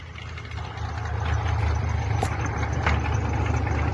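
Airboat engine and propeller running steadily at low speed, a deep rumble that grows louder about a second in as the airboat draws up alongside.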